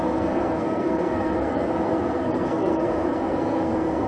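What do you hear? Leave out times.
Cabin noise of a Boeing 737-800's CFM56-7B turbofan engines in the climb, heard beside the wing.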